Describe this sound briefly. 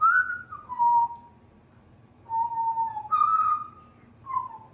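A Congo African grey parrot whistling a string of about a dozen short notes, several sliding down in pitch, with brief pauses between them.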